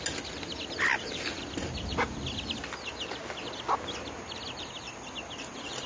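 Chickens clucking now and then, a few short separate calls, over a run of quick high chirps.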